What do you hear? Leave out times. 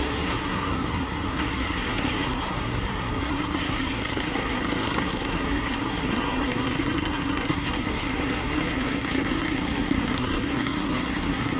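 Dirt bike engine running steadily while riding at road speed, with wind rumble on the microphone.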